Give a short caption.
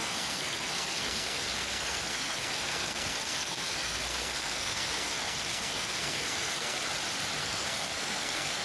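Creek water running and splashing over small cascades between flat rock ledges: a steady, even rushing hiss.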